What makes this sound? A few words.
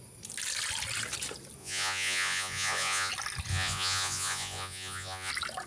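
pouring water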